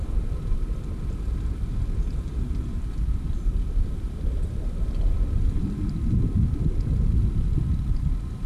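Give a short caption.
Wind buffeting the microphone of a camera riding on a moving bicycle.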